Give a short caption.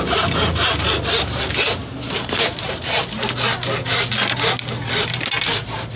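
Hand saw cutting through a green bamboo pole in quick back-and-forth strokes.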